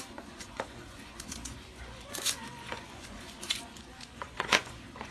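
A Chromebook's charger cable and power brick being handled and uncoiled, giving an irregular scatter of light clicks, taps and rustles. The sharpest clicks come at the very start, about two and a half seconds in and just before the end.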